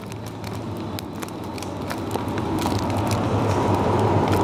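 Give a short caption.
Clear plastic film crinkling and crackling right against the microphone.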